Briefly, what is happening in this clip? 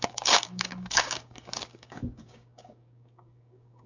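Crinkling and tearing of a trading-card pack's wrapper as it is ripped open by hand.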